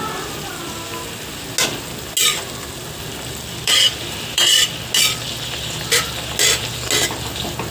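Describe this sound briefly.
Tocino simmering and sizzling in its thickening soy-sugar sauce in a metal pan.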